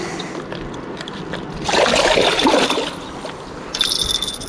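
Shallow water splashing and trickling around rocks at the water's edge, with a louder splash lasting about a second midway. A sharp click comes near the end.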